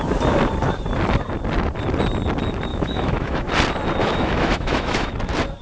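Strong wind buffeting the camera's microphone in a constant low rumble.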